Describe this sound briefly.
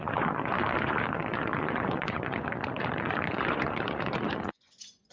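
Steady rushing road and wind noise of a pickup truck driving with its window down, cut off abruptly.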